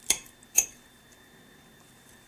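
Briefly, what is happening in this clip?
Metal fork clinking and scraping against a plate while picking up salad.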